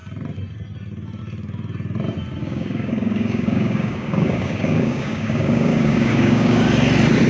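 Several small motorcycles riding up and passing close by, their engines growing steadily louder to a peak near the end as they go by.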